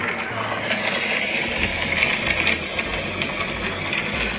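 A steady hiss with a low hum beneath it.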